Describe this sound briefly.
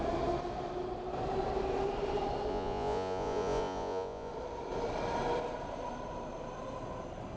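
WMATA 7000-series metro train pulling away from the platform: its traction motors whine in several tones that rise steadily as it gathers speed, over wheel-on-rail rumble.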